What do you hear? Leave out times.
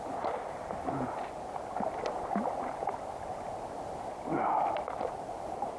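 Water splashing and sloshing as a brown trout is drawn into a landing net, over a steady background of river water.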